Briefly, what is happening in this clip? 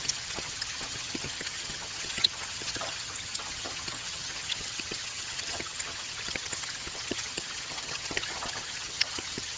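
Steady rain falling, with many single drops ticking close by over an even hiss.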